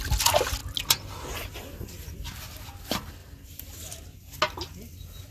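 Water splashing and sloshing in a pot as live fish are put in by hand and flap about, with a few short sharp splashes and knocks scattered through.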